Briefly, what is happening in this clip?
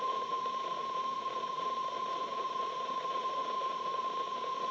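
NOAA Weather Radio warning alarm tone (1050 Hz) from a weather alert radio's speaker.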